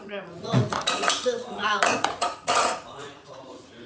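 Metal forks clinking and scraping against a plastic bowl and a pickle pouch, several sharp clinks, with hums and giggles mixed in.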